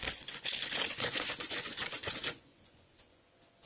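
Dry scratchy rubbing and rustling of brush bristles and paper while colouring a clay miniature, lasting about two and a half seconds, followed by a few faint clicks.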